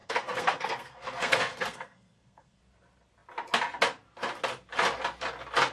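Rummaging through tools for a screwdriver: a rapid clatter of hard objects knocking and clicking together, in two spells of about two seconds each with a short pause between.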